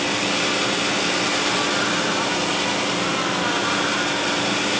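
Bicycle-chain kinetic sculpture running: a steady mechanical hum from its drive motors, with chains running over sprockets and pulleys.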